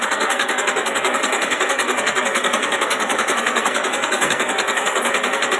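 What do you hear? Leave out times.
Tractor's diesel engine idling.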